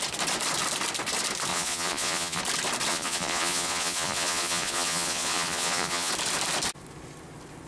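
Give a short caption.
Hail drumming on a vehicle's roof, hood and windshield, heard from inside the cab as a loud, dense rattle of countless small impacts.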